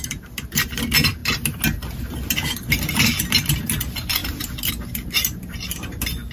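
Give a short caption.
Light, irregular metal clicks and taps as brass clock wheels and small parts are handled and set into the plate of a clock movement during reassembly.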